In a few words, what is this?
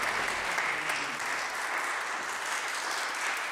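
applause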